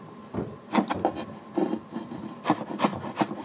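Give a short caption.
A broad-bladed cleaver slicing strawberries on a wooden cutting board.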